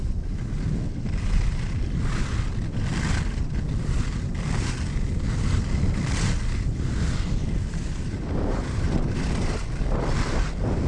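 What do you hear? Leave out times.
Wind rushing over the microphone of a camera carried while skiing downhill, a steady low rumble.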